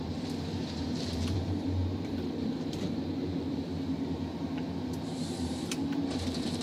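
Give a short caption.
John Deere 1270G harvester heard from inside its cab: the six-cylinder diesel engine runs steadily with a constant hum while the hydraulics and H480 head work a felled tree.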